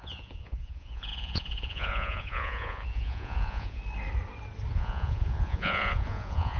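Animal calls: a run of short bleat-like cries, one with a fast quaver about a second in, over a steady low rumble, fading in at the start.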